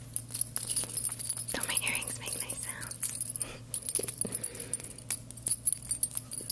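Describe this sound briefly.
A steady low electrical room hum.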